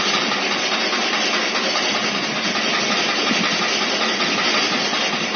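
Sewing machine on a treadle stand running steadily, stitching cloth.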